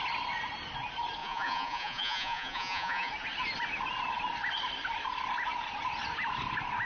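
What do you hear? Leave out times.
Wildlife ambience: many short chirping calls, repeated irregularly, over a steady high-pitched drone.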